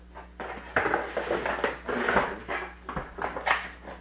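Long cardboard product box with its plastic insert tray being handled, slid shut and stood up: a few bursts of cardboard scraping and rustling with light knocks, the sharpest near the end.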